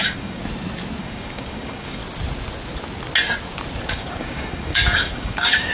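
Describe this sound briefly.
Metal cookware clinking: the stainless steel lid of an MSR Seagull cookpot is handled in a few short, sharp clinks.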